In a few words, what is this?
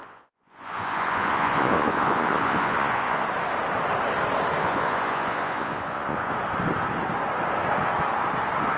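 jet airliner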